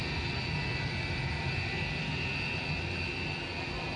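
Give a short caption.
Sinmag SM-705G gas convection oven running with its gas burner lit: a steady mechanical noise from the burner blower and convection fan.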